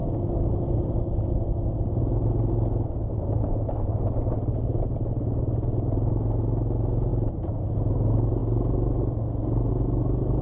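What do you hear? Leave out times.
Honda ATV engine running under way at a fairly steady speed, heard from on board the quad, its pitch rising and falling slightly as the throttle changes.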